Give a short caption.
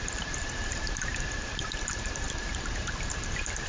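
Frogs calling over a steady hiss. First comes one long, unbroken high trill.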